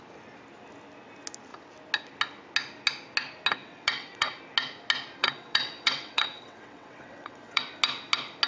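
Hammer tapping a steel socket used as a seal driver, pressing a new front crankshaft oil seal into the LS engine's timing cover. Light metallic taps with a short ring, about three a second, in two runs with a pause of about a second between them.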